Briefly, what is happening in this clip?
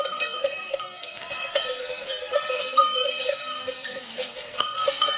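Bells on a grazing cattle herd clanking and ringing unevenly as the animals move, several bells at different pitches sounding at once.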